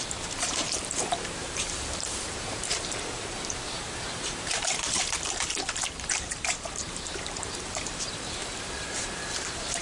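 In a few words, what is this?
water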